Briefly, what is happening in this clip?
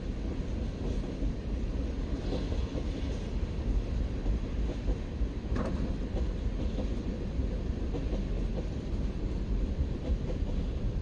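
Freight train of boxcars and tank cars rolling past close by: a steady, loud rumble of the rail cars on the track.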